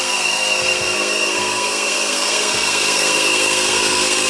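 Kobalt portable air compressor running steadily, pumping air into a tyre stretched onto a steel wheel; it grows louder about three seconds in.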